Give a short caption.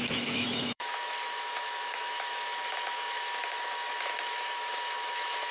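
Kitchen room noise.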